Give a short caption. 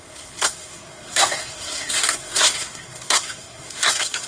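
Steel ice chisel striking down into a fishing hole and breaking through a thin skin of refrozen ice, about 2 cm thick.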